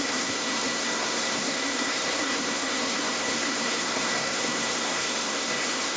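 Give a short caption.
Belt grinder and its dust extraction running steadily.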